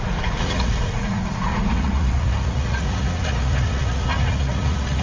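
Tractor engine running under load while pulling a disc harrow across stubble, heard from inside the cab. The engine note shifts about two seconds in, with scattered clicks and rattles over it.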